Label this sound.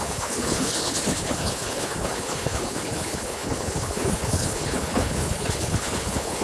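steam train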